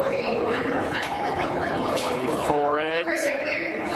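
Several people talking over one another, with one voice rising into a brief, high cry about three seconds in.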